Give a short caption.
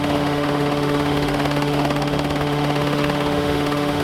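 RotorWay kit helicopter hovering low, its main rotor and engine running steadily at a constant pitch.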